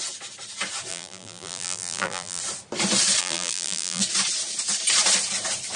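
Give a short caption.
Toiletry bottles and jars being handled and taken off a bathroom cabinet's glass shelves: irregular rubbing and scraping with frequent light knocks and clinks.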